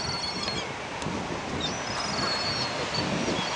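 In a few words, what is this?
bird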